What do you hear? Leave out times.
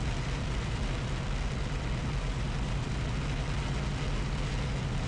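Steady low engine drone and road noise inside a vehicle cab driving in rain, with an even hiss of rain and wet tyres.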